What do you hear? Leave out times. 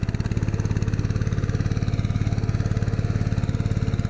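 An engine running steadily at an even speed, like a small tractor engine, with a faint steady tone above it.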